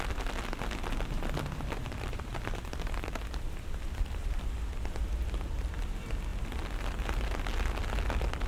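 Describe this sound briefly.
Steady rain falling on stone steps and paving, a dense crackle of close raindrops.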